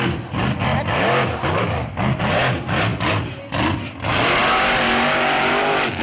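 Mega truck's engine revving hard, its pitch surging up and down with repeated throttle stabs, then held steady at full throttle for about a second and a half around the middle.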